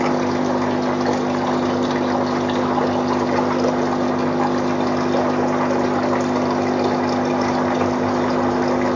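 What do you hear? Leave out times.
Aquarium filter pump running: a steady hum under constant trickling, splashing water.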